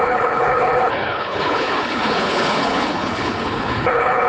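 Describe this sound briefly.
Su-25 twin turbojet engines. First they are heard from the ground as the jets pass low, a rushing sound.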